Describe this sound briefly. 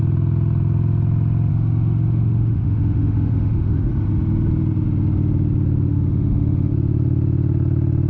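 1996 Harley-Davidson XLH883 Sportster's 883 cc Evolution V-twin running under way.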